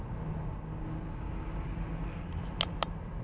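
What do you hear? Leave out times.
Steady low rumble of a car driving, heard from inside the cabin through a dashcam: tyre and engine noise on a wet, slushy road.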